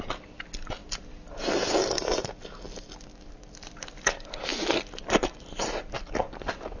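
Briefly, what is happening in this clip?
Close-up eating sounds: whole shrimp shells cracking and being pulled apart by hand, with crunching, biting and wet chewing. Small crackles run throughout, with a few louder, longer crunches spread through it.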